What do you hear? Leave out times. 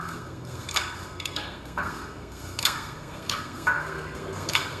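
Pull-test rig being worked to load a chain.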